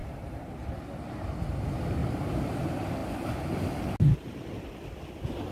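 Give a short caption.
Small ocean waves washing onto a sandy beach, with wind blowing across the microphone.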